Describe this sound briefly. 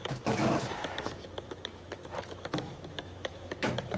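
A serving spoon clinking and scraping in a glass serving bowl of boiled corned beef and vegetables.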